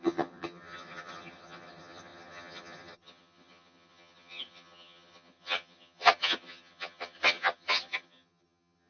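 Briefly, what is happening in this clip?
Spoon scraping and knocking against an aluminium kadai as a thick cauliflower curry is stirred.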